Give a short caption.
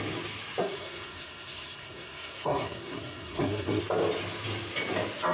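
Wooden spoon stirring and knocking against a steel cooking pot on a gas stove.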